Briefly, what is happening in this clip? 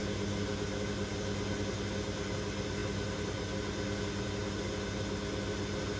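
Maunfeld MFWM1586WH washing machine's inverter motor spinning the drum in its spin cycle: a steady hum with a few constant tones.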